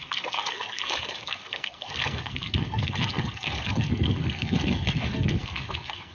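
Lake water splashing and sloshing as people wade and drag a fine mosquito net through it, with many small sharp splashes. A low rumble joins from about one and a half seconds in.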